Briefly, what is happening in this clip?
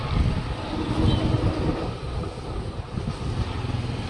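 Motorcycle engine running as the bike rides along a street, with wind rumbling on the microphone; the loudness swells and eases through the ride.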